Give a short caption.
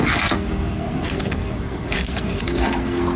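White plastic storage baskets being handled and lifted from a stack on a store shelf: a few short plastic rattles and scrapes.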